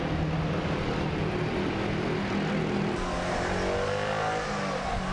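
Small motor vehicles running close by in a narrow street, a small car and a motor scooter, with an engine's pitch rising and falling about halfway through.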